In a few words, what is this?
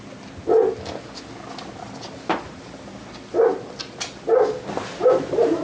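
puppy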